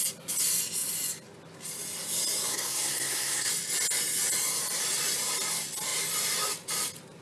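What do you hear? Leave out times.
Aerosol cooking spray hissing into a metal springform cake pan to grease it: a few short spurts.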